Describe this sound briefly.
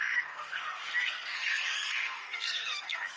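Several birds calling over one another.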